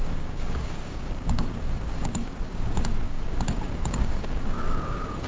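Computer mouse clicking, a series of sharp separate clicks about every half second to a second, as chess pieces are picked up and dropped on an on-screen board.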